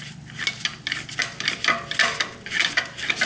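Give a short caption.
Hand ratchet clicking and metal tools clinking while spark plugs are worked out of the engine.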